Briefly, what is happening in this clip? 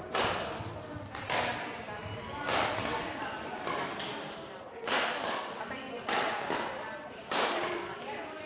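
Badminton rackets striking a shuttlecock in a rally.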